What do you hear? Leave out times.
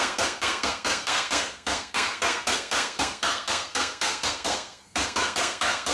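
Kitchen mallet pounding slices of meat covered with a cloth on a board.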